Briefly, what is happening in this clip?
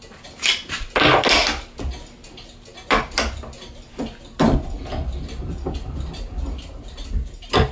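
Scattered clicks and knocks of metal parts being handled on a workbench as aluminium soft jaws are set onto a cast-iron bench vise.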